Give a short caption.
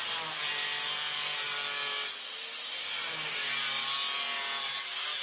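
Angle grinder cutting into the plastic housing of a third brake light along its edge, its pitch repeatedly dipping and recovering as the disc bites.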